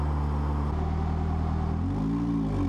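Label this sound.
car engine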